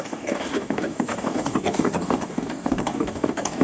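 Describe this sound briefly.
Steel chain rattling and clinking in quick, irregular clicks as a quick link is screwed tight by hand onto a pickup bed's tie point.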